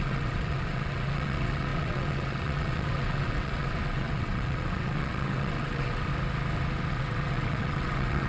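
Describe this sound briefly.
Motorcycle engine running steadily at cruising speed, over a constant rush of wind and road noise.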